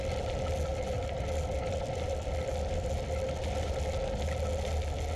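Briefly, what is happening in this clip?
Mountain bike rolling steadily along a dirt and gravel track, with wind buffeting the camera microphone and a steady hum running under the tyre noise.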